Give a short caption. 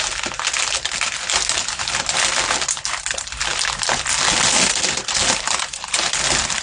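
Clear plastic bag crinkling and rustling continuously as hands handle and sort the small packets of diamond-painting drills inside it, with many small crackles.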